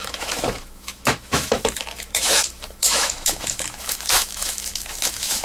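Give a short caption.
Plastic shrink wrap being torn and crinkled off a cardboard box of trading cards, and the box flap opened: irregular crinkling and tearing with sharp crackles scattered throughout.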